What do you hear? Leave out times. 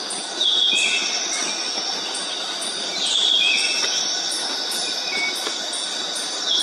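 Rainforest insect chorus.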